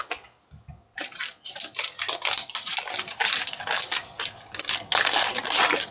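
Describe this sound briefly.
Paper wrappers of Topps Heritage baseball card packs crinkling and tearing as they are peeled open, with the cards inside rustling, in quick crackly runs.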